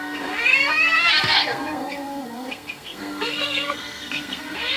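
Domestic cats caterwauling in a fight: long, drawn-out yowls that rise and fall in pitch. There is one long yowl about half a second in, a shorter one about three and a half seconds in, and another long one starting near the end.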